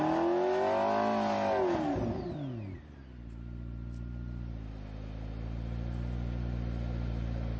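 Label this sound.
car engine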